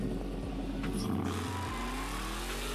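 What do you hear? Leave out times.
Chevrolet C10 short-bed pickup's engine revving during a burnout.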